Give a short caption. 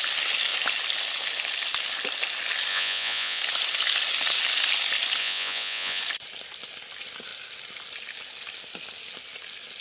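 Pieces of gania (snake fish) frying in hot mustard oil in a kadai.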